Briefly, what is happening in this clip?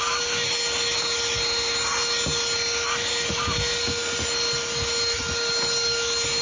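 Minthouz cordless handheld vacuum cleaner running steadily with a constant motor whine, its nozzle rubbing over a car's carpet floor mat, with scattered small clicks and knocks.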